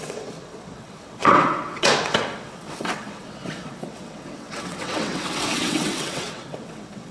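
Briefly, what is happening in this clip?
Knocks and clatters of floor-lacquering gear being handled.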